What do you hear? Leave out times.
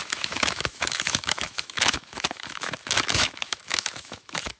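Plastic postal bag crinkling and rustling as it is handled, a dense run of irregular crackles.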